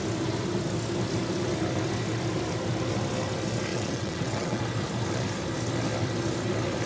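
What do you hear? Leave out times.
A Hughes OH-6 Loach and a Bell UH-1H Huey helicopter running on the ground with their rotors turning. It is a steady turbine whine mixed with rotor noise, holding level throughout.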